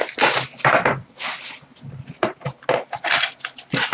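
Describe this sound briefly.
A 2016-17 Upper Deck Ultimate hockey card box being unwrapped and opened by hand: plastic wrapping tearing and crinkling in quick, irregular bursts, with packaging rustling.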